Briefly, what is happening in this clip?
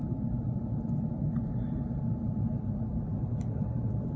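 A steady low rumble of background noise, with a faint steady hum above it and a few faint, scattered clicks.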